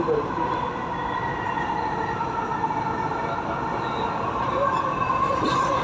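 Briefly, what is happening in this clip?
Dubai Metro Red Line train running at speed, heard from inside the carriage.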